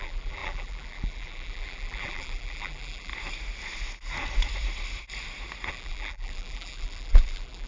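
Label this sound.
rustling vegetation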